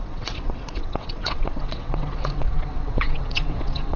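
Biting and chewing a low-fat multigrain bread roll topped with oats and seeds: irregular soft crunches and mouth clicks.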